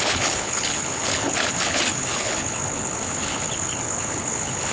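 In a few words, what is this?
insect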